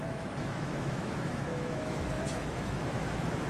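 Steady outdoor rushing noise: city traffic with wind on the microphone, a few faint short tones in it.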